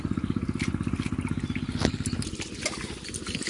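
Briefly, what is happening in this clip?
Engine-driven water pump running steadily with a fast, even chugging as it drains a small pond.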